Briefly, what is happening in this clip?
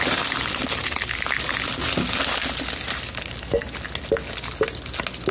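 Clear plastic film crinkling and crackling as hands scrunch it around a glass.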